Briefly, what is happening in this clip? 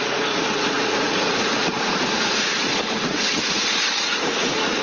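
Wind and road noise from an Audi 80 Avant Quattro driving slowly on a packed-snow road, heard from beside the car, with a steady engine hum underneath.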